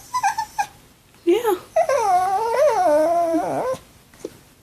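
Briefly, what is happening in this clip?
A puppy whining: short high whimpers.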